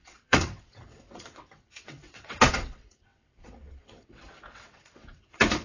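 Three sharp knocks on a hard surface, about two to three seconds apart, with faint rustling and handling noise between them.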